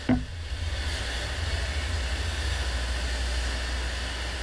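Steady low rumble and rush of water from a flowboarding standing-wave machine. A single sharp knock comes just after the start.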